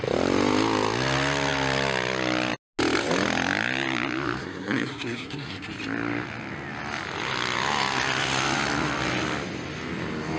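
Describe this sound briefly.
Motocross dirt bike engines revving up and down again and again as the bikes race, jump and corner on the track.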